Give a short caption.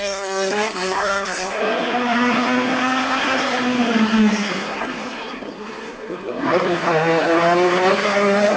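Single-seater racing car engines revving hard up through the gears and easing off for the bends, as several cars climb the hill one after another.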